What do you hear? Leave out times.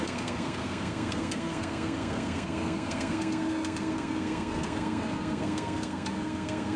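Claas Jaguar 970 forage harvester chopping maize under load, with the tractor hauling the chop trailer alongside.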